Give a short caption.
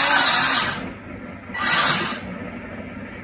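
Steering servo of a homemade PVC radio-controlled mini tractor whirring in three short bursts as it turns the front wheels.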